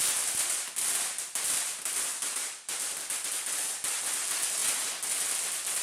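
An 80 cm Magic Whip firework burning, giving off a loud, dense crackling and hissing. The crackle dips briefly about two seconds in, then picks up again and cuts off suddenly at the end.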